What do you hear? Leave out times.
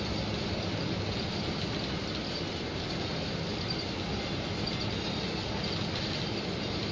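Inside a moving city bus: steady engine and road noise filling the cabin.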